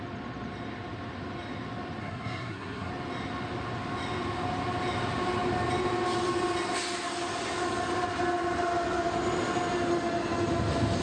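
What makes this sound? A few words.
freight train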